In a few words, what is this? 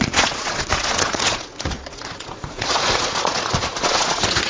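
plastic wrapper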